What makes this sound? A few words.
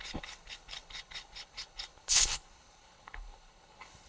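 brush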